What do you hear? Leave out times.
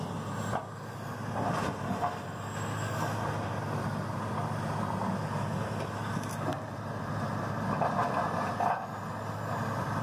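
Morbark 4600XL horizontal grinder with its Caterpillar C27 V12 diesel running steadily under load while it grinds wood. A low engine drone sits under a dense crunching, rumbling grind, with a few short knocks as pieces pass through.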